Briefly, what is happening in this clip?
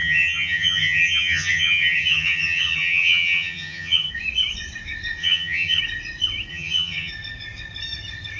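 Birds chirping in a rapid, dense chatter of short high notes.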